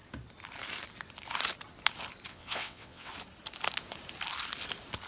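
Stiff white homemade slime being squeezed and kneaded by hand, giving irregular crackling and clicking pops. The slime is still hard and not stretchy.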